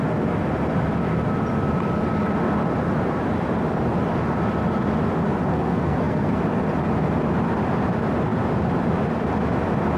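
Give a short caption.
Steady low diesel engine rumble of a harbour tug towing a barge across the water.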